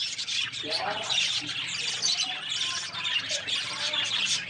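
Birds chirping and squawking in a busy, continuous chatter.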